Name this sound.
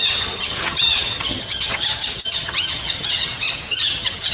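baby monkey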